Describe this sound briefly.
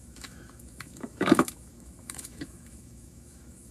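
Scattered clicks and knocks of a hard plastic TrackMaster toy engine shell being handled, turned over and set down on a table.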